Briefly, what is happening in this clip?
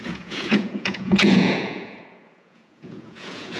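A staple gun firing into wood overhead, fastening PEX radiant-heat tubing into the joist bays.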